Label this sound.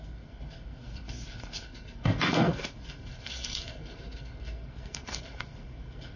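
scissors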